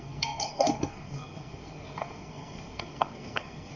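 Light clicks and clinks of kitchen utensils: a small cluster about half a second in, then a few scattered faint taps.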